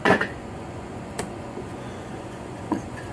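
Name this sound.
spray paint can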